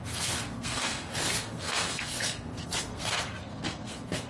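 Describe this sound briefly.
Sheepskin boots stepping and stomping on loose glossy magazine pages on a concrete floor.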